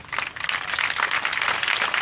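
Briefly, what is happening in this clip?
Audience applauding.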